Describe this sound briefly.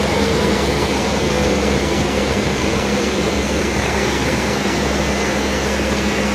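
Creek water rushing over rocks in shallow rapids.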